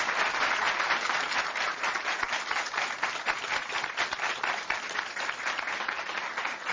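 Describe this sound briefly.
A large seated audience applauding.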